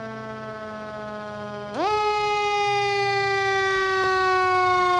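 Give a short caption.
Fire engine siren on a 2017 Spartan pumper sounding a steady low tone.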